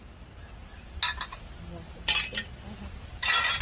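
Metal cookware on a charcoal kettle grill clinking: a sharp clink about a second in, then a louder rattling scrape near the end, over a steady low rumble.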